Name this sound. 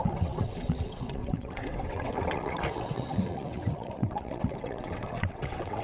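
scuba bubbles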